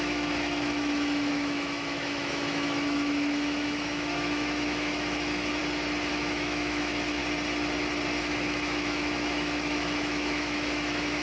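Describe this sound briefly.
Steady engine-room machinery drone: a continuous mechanical noise with a strong, steady mid-pitched hum.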